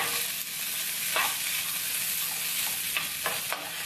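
Diced pre-cooked potatoes sizzling in oil in a nonstick pan, with a wooden spatula scraping and pushing them around in a handful of short strokes.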